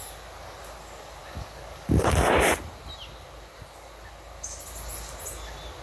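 A single loud rush of noise lasting under a second, about two seconds in, over a quiet outdoor background with faint insect and bird sounds.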